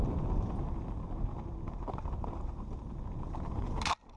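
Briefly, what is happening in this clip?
A mountain bike rolling fast down a rocky dirt trail: a steady low rumble from the tyres, with the frame and parts rattling and knocking over stones and roots.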